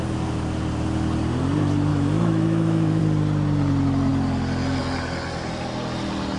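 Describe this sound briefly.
A car engine running and revving.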